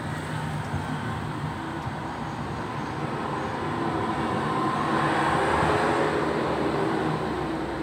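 A vehicle passing: a steady rumbling noise that swells to a peak about six seconds in and then fades.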